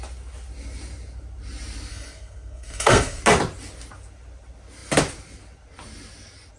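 Large plush stuffed horse being torn apart by hand: soft rustling of fabric and stuffing, then three loud, sharp rips as its seams tear, about three seconds in, half a second later, and near the five-second mark.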